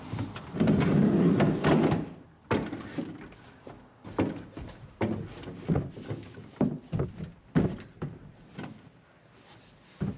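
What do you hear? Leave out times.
Knocks, thumps and scraping inside a pickup truck bed under a camper shell as a person kneels, shifts about on the bed liner and handles a folding cot.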